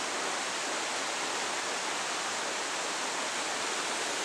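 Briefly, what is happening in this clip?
Waterfall on a river rushing over granite ledges: a steady rush of whitewater.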